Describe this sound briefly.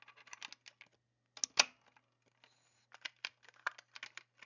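A film camera's mechanism being worked by hand: a run of small sharp clicks and ratchet ticks from its knurled dial and film-loading parts.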